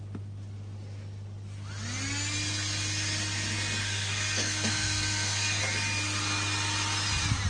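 Small DC motor with a fan blade spinning up about one and a half seconds in with a rising high whine, running steadily at speed, then winding down with a falling whine near the end as the power is cut.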